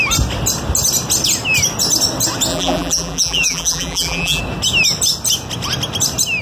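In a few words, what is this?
bird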